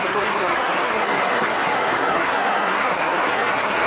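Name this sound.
river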